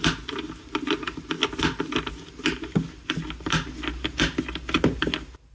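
Small metal box latch and wooden box being handled: a run of irregular light clicks and knocks, with about six sharper clacks among them. They stop abruptly shortly before the end.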